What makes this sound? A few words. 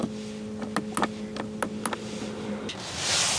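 car buttons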